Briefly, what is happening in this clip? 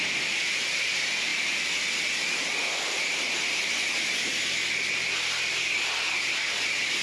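Car wash bay high-pressure spray wand blasting mud off the bay floor: a loud, steady rushing hiss over a constant pump hum.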